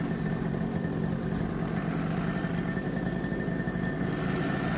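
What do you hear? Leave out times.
Paramotor engine and propeller running steadily at low throttle.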